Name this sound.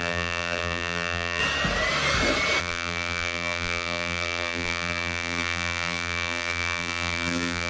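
hand mixer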